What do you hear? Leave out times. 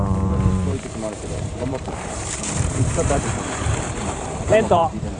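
People's voices calling out in short shouts.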